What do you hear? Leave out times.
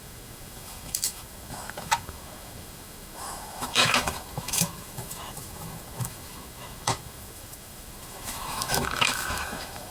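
Scattered small clicks and taps of steel tweezers and brass watch-movement parts being handled on a bench and against clear plastic parts trays.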